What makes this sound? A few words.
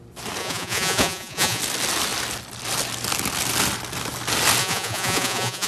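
paper rustling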